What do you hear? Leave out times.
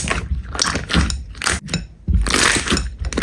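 Slime being squeezed and pressed by hand, giving off sharp pops and crackles in irregular bursts.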